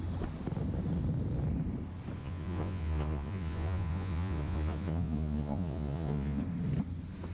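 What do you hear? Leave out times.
Wind buffeting the microphone at the rail of a moving passenger ferry, over the rush of its wake and a steady low engine drone.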